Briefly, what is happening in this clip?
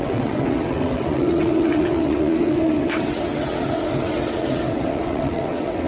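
Toilet paper rewinding production line running at 300 metres per minute: a loud, steady machine drone with a constant hum and a thin high whine.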